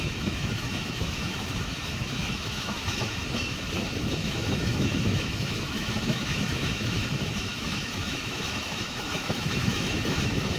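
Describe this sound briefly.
Awam Express passenger train running along the line, heard from aboard: a steady rumble of wheels on the track.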